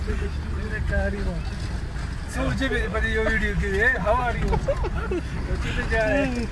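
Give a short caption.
Steady low rumble of a vehicle's engine and road noise while riding slowly along.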